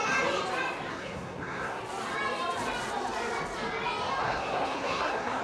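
Many young children's voices chattering and calling out at once, overlapping, in a large hall.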